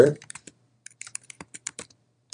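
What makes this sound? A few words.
computer keyboard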